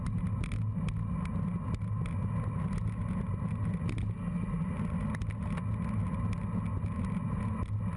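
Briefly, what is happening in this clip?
Wind buffeting the microphone of a camera mounted on a road bicycle being ridden at race pace, with tyre and road noise: a loud, steady low rumble.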